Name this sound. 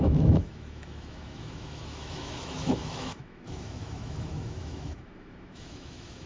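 rain and traffic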